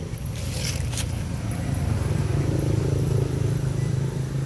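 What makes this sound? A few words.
vehicle engine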